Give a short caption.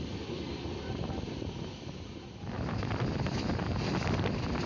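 Running noise of a moving passenger express train heard from an open coach door: wheels on the rails and rushing air buffeting the microphone.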